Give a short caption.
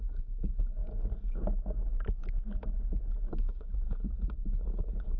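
Sea water sloshing and gurgling around a camera dipped in and out of the surface: a steady low rumble with many small clicks and pops.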